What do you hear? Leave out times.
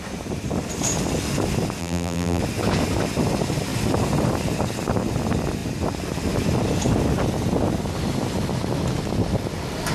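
Wind rushing over a bicycle-mounted camera's microphone while riding in city traffic, with road and vehicle noise underneath and a few brief clicks.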